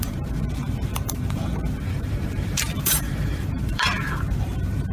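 A few small, sharp clicks and taps from handling the glass draft-shield door of an Ohaus Pioneer analytical balance. The loudest comes about four seconds in and has a short glassy ring. A faint steady room hum lies underneath.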